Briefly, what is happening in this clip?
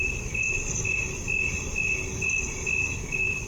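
Cricket chirping, slowed to half speed.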